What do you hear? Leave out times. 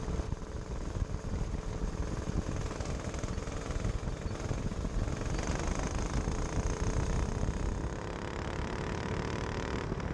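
Racing kart engine running hard on a dirt oval, heard from on board with heavy wind noise over the microphone.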